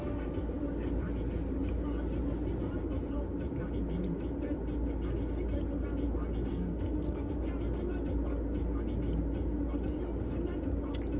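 Steady low rumble in a parked car's cabin, with a few faint clicks of a plastic spoon against a paper soup cup.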